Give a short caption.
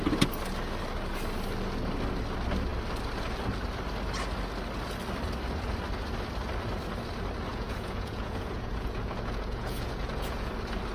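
Rain falling on a car's roof and windshield, heard from inside the cabin over the car's low steady hum.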